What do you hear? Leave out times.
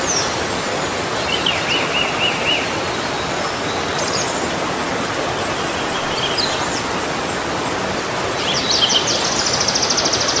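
Shallow forest stream running steadily over rocks, with songbirds singing on and off.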